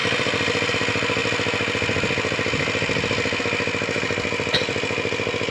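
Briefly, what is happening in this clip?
Kubota power tiller's engine running steadily while ploughing a rice field, slowly growing fainter.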